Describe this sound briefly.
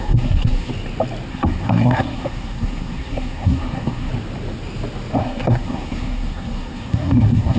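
Ocean water lapping and sloshing against the hull of a drifting sit-on-top fishing kayak, with scattered short knocks and bumps.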